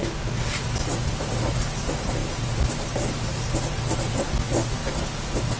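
Fineliner pen writing on grid paper: short, irregular scratches and light ticks of the felt tip as each letter is drawn, faint and close.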